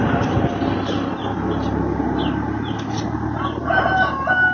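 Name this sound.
rooster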